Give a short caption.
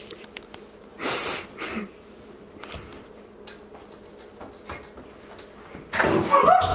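A paper napkin swiped across a granite countertop in a couple of brief rubbing strokes.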